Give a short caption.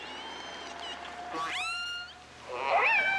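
Recorded killer whale (orca) calls: a series of pitched calls that glide up and down.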